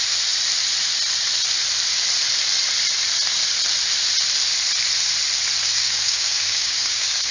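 Strips of bacon sizzling in their grease on a flat-top griddle: a loud, steady hiss that cuts off suddenly near the end.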